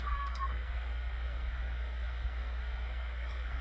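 Steady low hum with faint background hiss on a video-call audio line, with a faint brief vocal sound in the first second.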